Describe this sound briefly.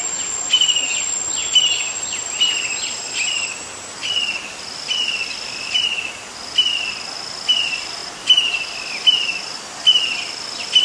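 Outdoor insect and bird chorus.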